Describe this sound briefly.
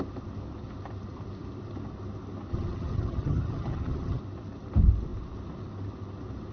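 Steady rain pattering.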